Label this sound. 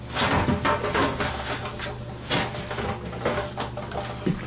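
mirror cell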